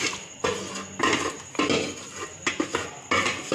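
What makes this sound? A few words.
spoon and pot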